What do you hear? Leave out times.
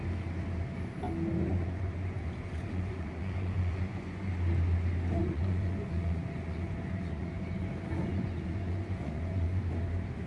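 A river passenger boat's engine running steadily, heard from the deck as a low hum.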